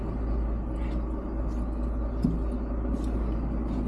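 Low steady rumble inside a van's cabin as a person climbs into the driver's seat, with a single knock about halfway through.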